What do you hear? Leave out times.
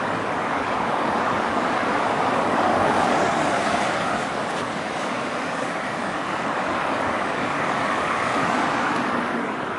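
Street traffic, with cars passing one after another in swells of tyre and engine noise.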